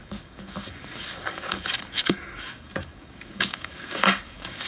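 Washi tape being unrolled and pressed onto a paper planner page, with paper rustling and scraping and two sharp taps about three and a half and four seconds in.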